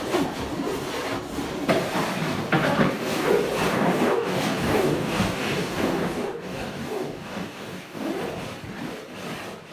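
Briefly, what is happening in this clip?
A hand file scraping in repeated strokes along the sharp fibreglass edge at the gunwale of a cedar-strip canoe hull, cutting off the glass.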